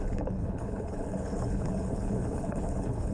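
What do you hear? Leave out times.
Steady rush of wind on the microphone over the rumble of bicycle tyres, ridden at speed.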